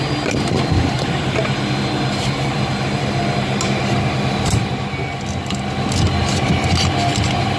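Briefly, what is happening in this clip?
Scattered clicks, taps and handling noises as a flexible TPU print is worked loose and peeled off a 3D printer's build plate by hand.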